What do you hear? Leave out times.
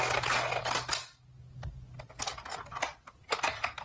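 Plastic toy fire truck being handled and turned over in a cardboard box: irregular bursts of clicking and rattling plastic.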